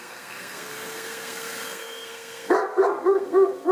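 A dog dryer's blower runs with a steady whine. About two-thirds of the way in, a large dog barks five times in quick succession.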